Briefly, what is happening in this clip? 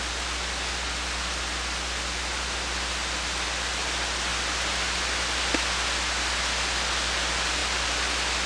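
Steady hiss of falling rain.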